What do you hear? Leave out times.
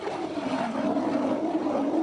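Nero 180 mm hand ice auger being cranked into wet lake ice, its semicircular blades cutting with a low rumble.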